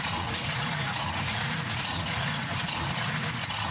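Monster truck engines idling loudly side by side, staged at the start line of a drag race, with a steady pulsing low note.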